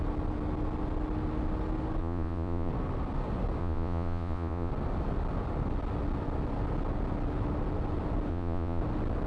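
Wind rushing over the microphone on a sport motorcycle cruising at highway speed, under a steady engine hum at one pitch that fades about two and a half seconds in and comes back about halfway through.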